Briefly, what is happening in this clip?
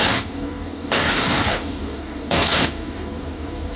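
Stick arc welding on a frame of iron bars.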